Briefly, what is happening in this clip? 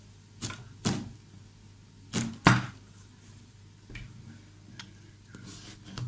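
Long kitchen knife cutting into a whole green pumpkin's hard rind.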